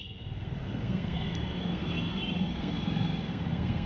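Motorcycle and scooter traffic on a crowded street, with a steady engine hum through the middle. A horn that has been sounding stops just after the start.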